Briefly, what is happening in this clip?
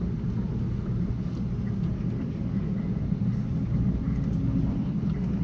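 Steady low rumble of an Amtrak Cascades passenger train running at speed, heard from inside the car: wheels rolling on the rails and the car's running noise, with a few faint clicks late on.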